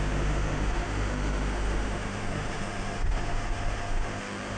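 Steady electrical mains hum, with the soft wiping of a duster across a whiteboard and a low thump a little past three seconds in.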